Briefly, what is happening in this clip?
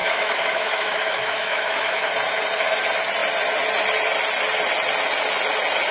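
Battery-operated tin toy TV truck's small electric motor and gear train whirring steadily as the toy runs across a tile floor, with one even pitched hum under the whir.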